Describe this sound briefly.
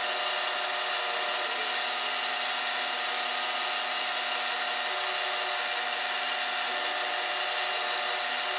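Milling machine running with an end mill side-cutting the face of a small metal casting: a steady machine hum with cutting noise.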